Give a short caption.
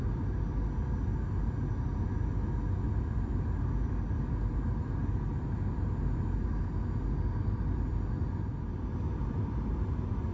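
Steady cabin noise of a Boeing 737-800 on its descent: a loud low rumble of airflow and its CFM56-7B jet engines, with a faint steady whine on top.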